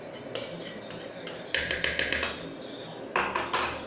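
Glassware clinking and knocking on a kitchen counter: a glass tapping the blender jug as it is poured, then a quick run of clicks and, about three seconds in, the loudest clinks, as of ice cubes going into a glass.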